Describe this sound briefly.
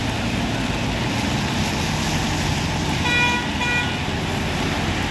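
Heavy Volvo trucks' diesel engines running steadily as they crawl along under oversized loads.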